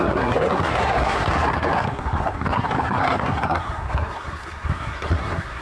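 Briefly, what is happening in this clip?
Wind buffeting a phone microphone held out of a moving car's window, over a low rumble of tyres on the road.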